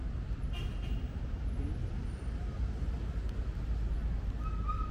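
Busy city street traffic: a steady low rumble of passing vehicles, which cuts off abruptly about five seconds in.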